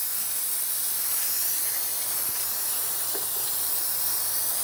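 Shop compressed air hissing steadily from a blow gun, blowing cleaned carburetor parts dry.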